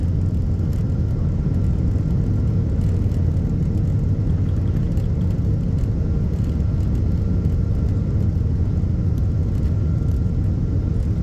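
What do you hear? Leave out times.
Steady low rumble heard inside the cabin of a Boeing 777-200ER taxiing on the ground, its Rolls-Royce Trent 892 engines near idle, with a faint steady whine over it.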